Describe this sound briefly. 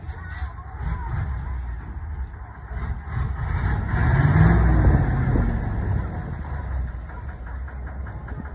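Heavy dump truck's diesel engine running as the truck creeps forward with its bed raised, tipping out soil.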